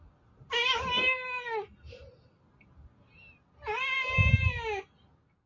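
Domestic cat meowing twice: two drawn-out meows about a second long each, a few seconds apart, each falling in pitch at the end.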